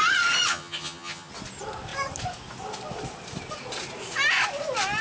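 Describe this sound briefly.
A dog whining in high, wavering calls.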